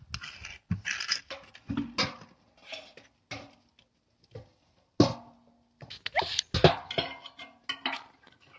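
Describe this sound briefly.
Handling noise from a satellite dish and its metal mounting bracket being turned over and fitted: irregular knocks, clanks and short scrapes.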